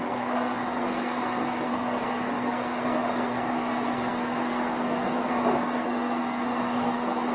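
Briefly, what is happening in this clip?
Running noise inside a JR East E531 series electric train's motor car (MoHa E530) at steady speed: a constant rumble of wheels on rail with a steady hum.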